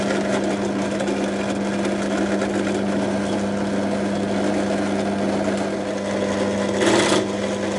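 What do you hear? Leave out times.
Two sharp clicks.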